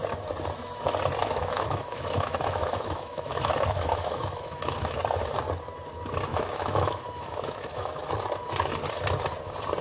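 Electric hand mixer running in a plastic tub, its beaters knocking and scraping unevenly against the sides as an egg is beaten into creamed butter for cookie dough.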